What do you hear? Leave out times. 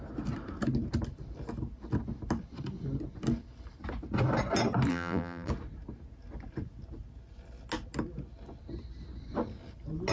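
Small clicks and taps of hands working the plastic and metal parts of a disassembled iPod 4th generation, prying its logic board and click-wheel assembly loose.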